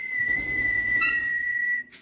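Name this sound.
parrot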